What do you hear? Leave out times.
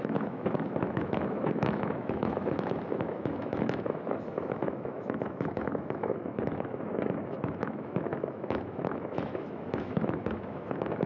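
Aerial firework barrage: a dense, unbroken run of bangs and crackling from many shells bursting together, with no pause.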